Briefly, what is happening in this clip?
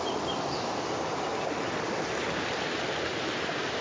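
Birds chirping over outdoor ambience.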